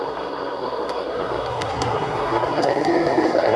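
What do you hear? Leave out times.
MTH model subway train pulling away along its track.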